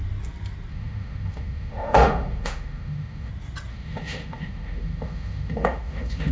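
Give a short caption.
Small clicks and taps from handling the mold and a drain tube.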